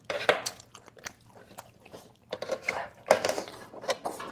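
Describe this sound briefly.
Close-up eating by hand: chewing and biting on mutton and biryani rice, with many sharp mouth clicks. The hands tear meat and work the rice in oily curry.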